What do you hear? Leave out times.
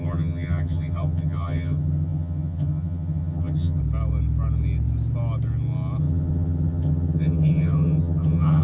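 Engine and road noise of a moving vehicle heard from inside its cab on a wet road.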